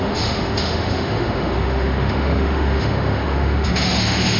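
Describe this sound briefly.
JT-SLT paper slitter rewinder running steadily, a printed paper web feeding over its rollers.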